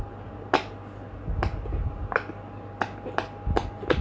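Bubbles of a silicone pop-it fidget toy being pushed in by fingers, popping with about five sharp, irregularly spaced clicks, along with a few soft low thumps from handling the toy.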